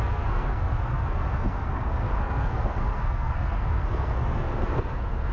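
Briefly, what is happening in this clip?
Steady low road and engine rumble from a moving vehicle.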